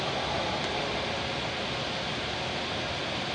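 W7 series Shinkansen train creeping along the platform and coming to a stop, giving a steady whirring hum with a rushing noise that eases slightly as it halts.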